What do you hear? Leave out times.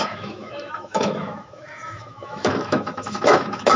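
A metal spoon clinking and scraping against a bowl and an aluminium cooking pot in irregular knocks as yogurt is spooned in and the curry is stirred.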